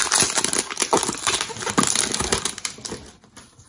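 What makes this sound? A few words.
card pack wrapper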